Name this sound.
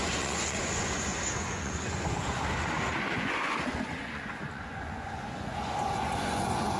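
bus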